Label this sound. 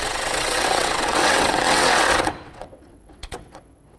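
power driver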